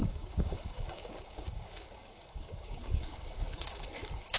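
Handling noise and wind buffeting on a handheld camera's microphone, with fabric rustling as it is moved against the body. A few sharp clicks come near the end.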